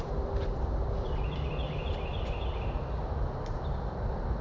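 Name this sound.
bird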